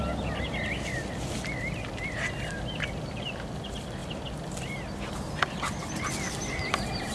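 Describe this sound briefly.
Small birds chirping and singing in quick short phrases over a steady outdoor background rumble.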